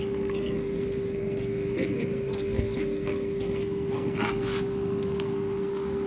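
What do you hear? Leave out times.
A steady mid-pitched hum that never changes, over a low outdoor rumble, with scattered faint clicks and crinkles.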